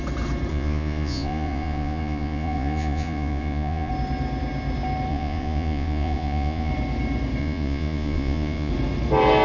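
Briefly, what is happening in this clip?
Norfolk Southern diesel locomotive's air horn sounding the grade-crossing signal: two long blasts, a short one.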